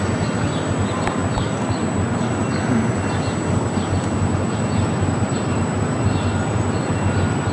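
Steady outdoor background noise with a low hum, and faint short high chirps repeating about twice a second.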